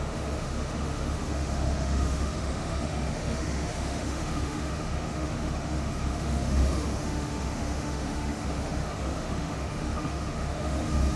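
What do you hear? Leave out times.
A tractor-driven thresher running steadily while threshing mustard stalks, powered by a Fiat 480 tractor's diesel engine running under load.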